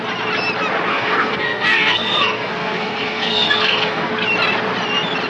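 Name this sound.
gull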